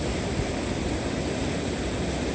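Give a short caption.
River water rushing steadily over a low weir, a continuous loud roar of white water.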